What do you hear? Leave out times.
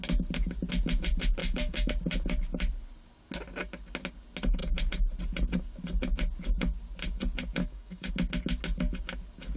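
Chef's knife rapidly chopping on a wooden cutting board while mincing vegetables.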